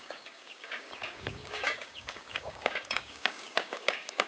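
Chickens clucking, mixed with a run of short, sharp clicks and taps.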